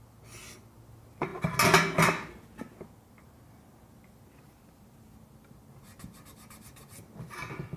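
Handling noise from marking out painted steel Z closure trim: a loud scrape as the rafter square and trim are shifted on the table about a second in, then near the end a quick run of scratchy strokes of a Sharpie marker drawing on the metal.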